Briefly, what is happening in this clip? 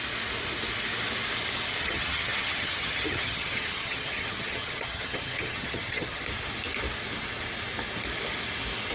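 Corn kernels sizzling in a hot frying pan as they are stirred with a plastic spoon: a steady hiss.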